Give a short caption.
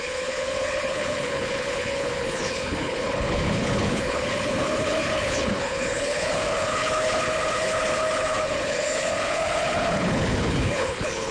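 Brushless motors and 5-inch propellers of a ZMR250 quadcopter (T-Motor 1806 2300kv) whining as heard onboard, the pitch swinging up and down with throttle during freestyle flying, with a steady hiss of air.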